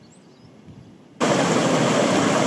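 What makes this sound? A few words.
stream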